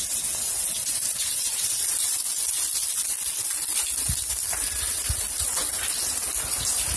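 Heavy rain pouring down, a steady hiss of water splashing on wet paving and the street.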